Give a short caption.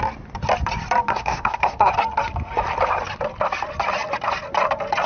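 Metal utensils clinking and scraping in a metal camping pot as instant coffee is stirred into hot water.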